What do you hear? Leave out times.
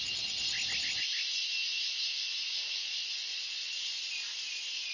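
Dense forest insect chorus, crickets and cicadas, keeping up a steady high shrill.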